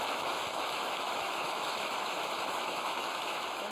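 Audience applause, a steady dense clatter of many hands clapping, starting to fade out near the end.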